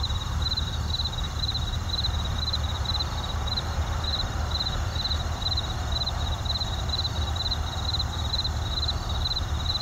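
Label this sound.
cricket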